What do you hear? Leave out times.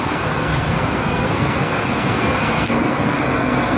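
A Tobu Railway electric train runs through the station platform at speed without stopping. Its running noise builds as it approaches.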